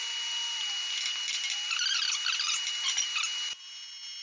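Scratchy handling and rubbing of aluminium pieces being held in position. Near the end an AC TIG arc is struck on the aluminium for a tack weld: a thin, even, high buzz for about a second.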